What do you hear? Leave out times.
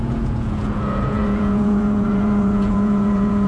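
BMW E36 323i's 2.5-litre straight-six on a Supersprint exhaust, heard from inside the cabin, pulling hard at high revs on track, its pitch climbing slowly.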